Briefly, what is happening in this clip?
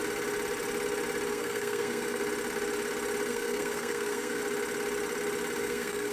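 Film projector running: a steady mechanical whirring drone with a constant hum, unchanging throughout.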